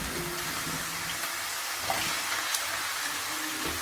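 Potato fries frying in hot oil in a pan: a steady sizzle with scattered small pops. They are in their first, half-cooking fry before being taken out and fried again for crispness.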